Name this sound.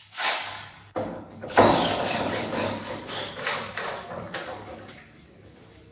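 power drill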